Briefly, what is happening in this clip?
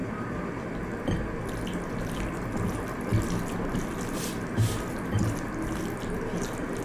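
Fingers mixing and squishing pakhala bhaat, cooked rice soaked in water, in a glass bowl: wet squelches, drips and small clicks.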